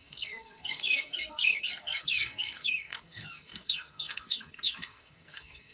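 Birds chirping: a quick run of short, high chirps that thins out after about three seconds.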